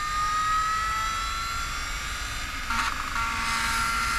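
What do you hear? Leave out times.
MiniScribe 3650 5.25-inch MFM hard drive running with its cover off. The spindle motor spins the platter up with a rising whine of several tones.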